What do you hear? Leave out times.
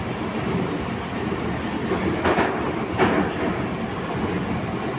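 Inside an 81-722.1 metro car running at speed between stations: a steady rumble from the wheels and running gear.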